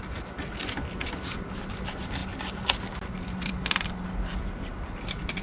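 Fillet knife cutting along a tilefish's backbone: faint scraping with scattered small crackling ticks as the blade works through flesh and bone.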